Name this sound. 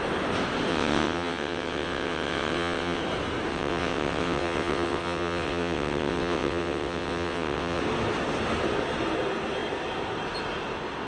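train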